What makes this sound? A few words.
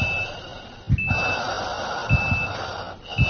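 heartbeat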